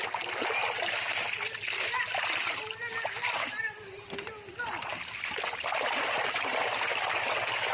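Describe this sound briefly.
Clothes being washed by hand in a shallow stream: wet cloth splashed, wrung out and dipped, with water running and dripping off it over the steady sound of the stream.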